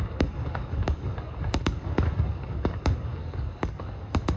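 Fireworks display: aerial shells bursting in a rapid, irregular series of sharp bangs, about three a second, over a continuous low rumble.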